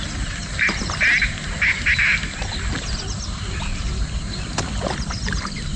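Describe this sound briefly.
A snakehead striking at a frog lure in a weedy pond.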